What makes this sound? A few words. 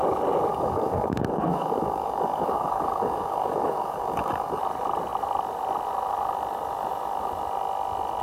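hum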